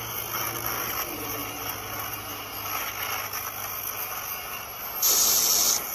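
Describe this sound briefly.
Angle grinder with a cutting disc cutting through steel on an excavator arm: the motor runs steadily.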